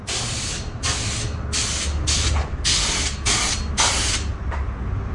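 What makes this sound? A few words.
spray paint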